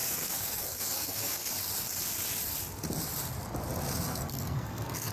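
Clear plastic wrapping crinkling and rustling as hands pull it open and back off a boxed pressure washer, with a lull about three seconds in before the rustling picks up again.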